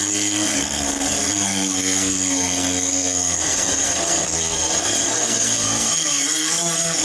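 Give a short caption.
Milwaukee M12 FUEL 3-inch compact cut-off tool running flat out, its abrasive wheel grinding into a clamped steel channel: a steady high whine over a harsh grinding hiss.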